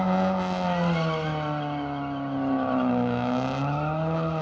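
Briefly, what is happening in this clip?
A car doing donuts with its tyres squealing continuously.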